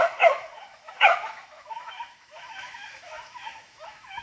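Pig-hunting dogs barking: three loud, sharp barks in the first second and a half, then a run of quieter yelping barks.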